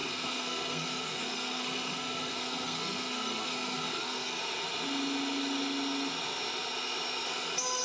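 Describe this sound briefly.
CNC router spindle running with a steady whine as its bit carves grooves into a wooden ring turned on a fourth-axis rotary.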